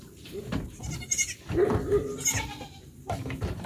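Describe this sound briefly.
Baby goats bleating in short calls, mixed with a run of knocks and rustling in the straw.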